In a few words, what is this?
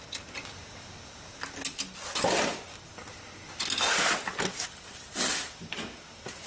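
brake parts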